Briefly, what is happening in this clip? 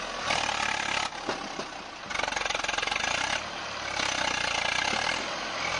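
Tractor diesel engine running hard under load as it pulls a loaded soil trolley through deep mud. The pitch wavers up and down.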